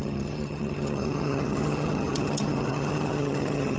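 Steady low mechanical hum made of several held tones, with a faint steady high tone above it. Two light clicks come about two and a half seconds in.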